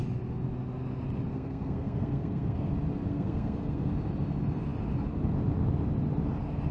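Inline-four sport motorcycle engine running steadily at low revs while riding, with road and wind noise.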